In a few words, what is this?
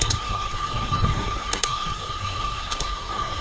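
computer mouse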